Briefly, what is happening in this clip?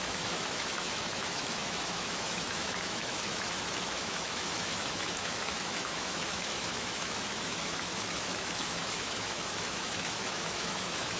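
Steady rain recording: an even hiss of rain with small drop ticks scattered through it. A low steady tone runs beneath it.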